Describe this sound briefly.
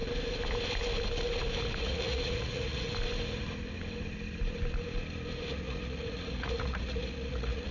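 Motorcycle riding at low speed, its engine running with a steady hum under heavy wind rush on the on-board microphone.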